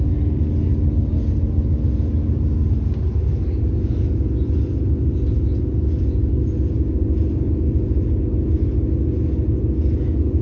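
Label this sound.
diesel locomotive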